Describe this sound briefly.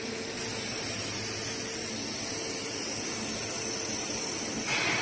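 Abrasive waterjet cutting machine's high-pressure jet cutting through sheet material.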